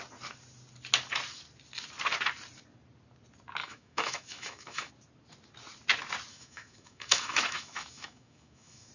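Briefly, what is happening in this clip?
Paper pages of a handmade junk journal being turned and handled, giving faint, irregular rustles and crinkles of stiff, aged paper.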